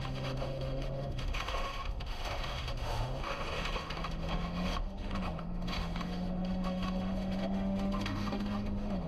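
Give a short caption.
Inside a rally car at speed on a gravel stage.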